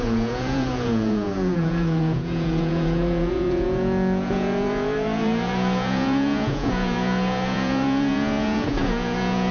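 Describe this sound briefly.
Honda Civic VTi Group A race car's four-cylinder engine at full throttle, heard from inside the stripped cabin.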